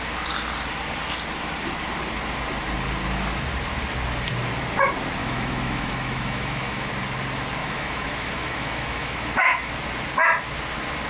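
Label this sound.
dog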